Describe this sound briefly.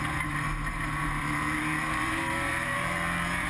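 Onboard sound of an IT7 race car (a first-generation Mazda RX-7 with a rotary engine) at racing speed: the engine note climbs and drops over and over through gear changes and corners.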